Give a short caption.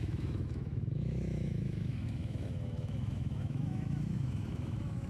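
Several dirt bike engines running together at close range, a steady, loud, low rumble with no clear rev.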